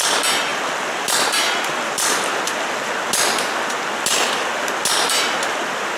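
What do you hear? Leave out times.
Taurus TX22 .22 LR pistol firing through an aluminium fuel-filter-style suppressor with standard, not subsonic, ammunition.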